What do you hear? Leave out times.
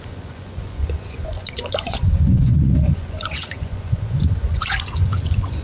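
Machete blade digging into wet sand and seabed in shallow seawater: low squelching and sloshing in a few spells, with several short sharp taps.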